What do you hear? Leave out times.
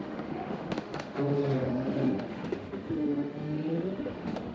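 Airport terminal ambience.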